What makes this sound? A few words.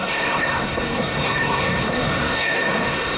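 steam locomotive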